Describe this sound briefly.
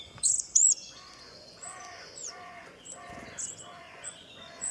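Small birds chirping and trilling, many short calls overlapping throughout, with occasional sharp clicks standing out above them.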